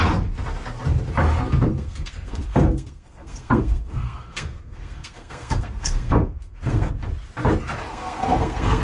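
A large plastic shower ceiling liner being handled and shifted in its opening: irregular knocks, scrapes and flexing rattles throughout, with several sharp knocks.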